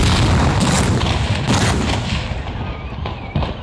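Staged explosive charges blasting in a row of fireballs. One loud blast comes right at the start and two more follow about a second apart, dying away into a rumble with a few smaller cracks near the end.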